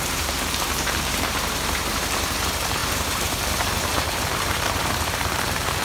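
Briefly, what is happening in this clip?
Heavy rain falls steadily on wet pavement and puddles, a continuous even hiss.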